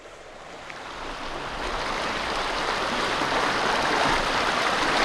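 Rain-swollen creek rushing fast and high after hours of heavy rain, growing louder over the first two or three seconds as it is approached, then a steady rush.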